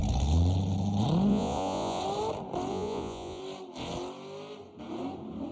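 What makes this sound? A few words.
car exhaust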